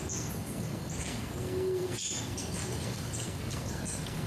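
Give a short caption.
Chorus of many birds calling from the trees, with dense short high chirps and twitters.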